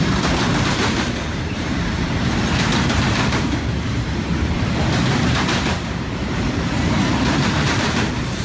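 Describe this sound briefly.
Union Pacific double-stack container train rolling past.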